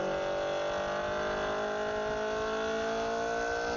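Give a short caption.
Ministock race car engine heard from inside the cockpit, running hard lap after lap.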